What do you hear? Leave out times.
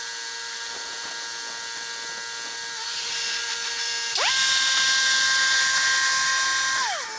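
Wood-Mizer LT70 portable band sawmill, its saw head travelling along the track.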